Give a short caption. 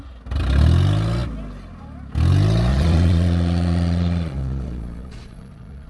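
Engine of a tracked rice carrier loaded with rice bags, revving up and down again and again as it churns through deep mud.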